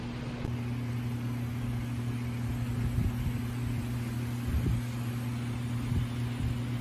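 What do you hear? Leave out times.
HO scale model diesel locomotives running on the layout's track: a steady electric hum with a few scattered clicks and knocks from the wheels on the rails.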